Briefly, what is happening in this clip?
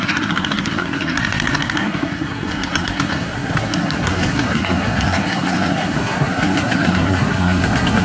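Kubota RT155 walk-behind tractor's single-cylinder diesel engine running with a fast, even firing beat, pulling a trailer loaded with rice sacks.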